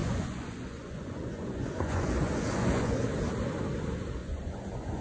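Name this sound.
surf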